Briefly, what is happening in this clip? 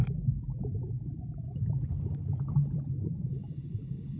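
Underwater sound picked up by a camera in shallow sea water.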